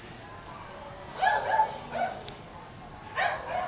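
A dog barking faintly, a few short barks: a pair about one and a half seconds in, one at about two seconds, and another pair near the end.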